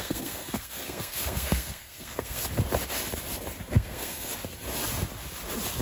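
Shih tzu scrabbling and pawing at a cushion on a leather sofa: irregular soft thumps and rustling scrapes, with a sharper knock about three and a half seconds in.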